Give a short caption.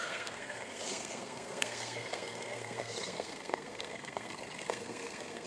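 RC rock crawler running on its brushed electric motor: a gear-drivetrain whine that comes and goes with the throttle, with grit and small stones crackling under its Pro-Line Hyrax tyres as it crawls over sand and rock.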